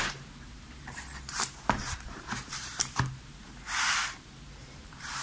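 Small taped cardboard boxes handled and slid across a wooden desk: a few light knocks and taps, then two short scraping swishes, one about three and a half seconds in and one near the end.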